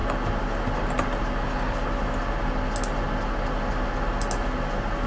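A few faint, scattered clicks from a computer keyboard and mouse over a steady low hum.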